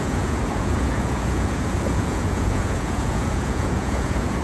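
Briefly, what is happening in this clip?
Steady rushing of water through a river rapids ride's channel.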